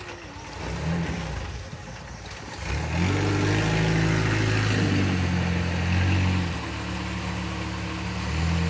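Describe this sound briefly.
Long-tail boat engine running low.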